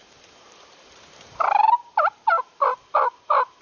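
Wild turkey calling: one longer rolling note, then five short notes in quick, even succession, loud against a quiet background.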